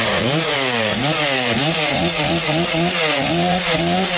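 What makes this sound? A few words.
chainsaw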